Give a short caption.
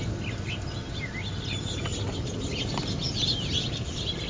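Many small wild songbirds chirping and twittering, with quick overlapping calls that never stop, over a steady low hum.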